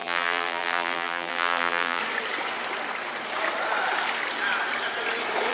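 Water splashing and churning from a swimmer pushing off the wall and swimming freestyle in an indoor pool, over a steady rushing hiss of pool noise.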